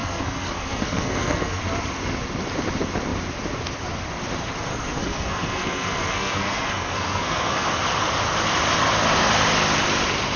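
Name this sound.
traffic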